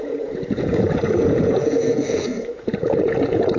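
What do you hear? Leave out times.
Scuba divers' regulators and rising exhaust bubbles, heard underwater through a camera's waterproof housing as a dense bubbling and gurgling.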